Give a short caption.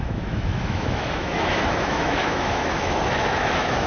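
Boeing 737-800's CFM56 jet engines in reverse thrust during the landing rollout on a wet runway.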